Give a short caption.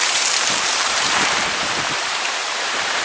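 Heavy rain pouring down onto a flooded street: a dense, steady hiss.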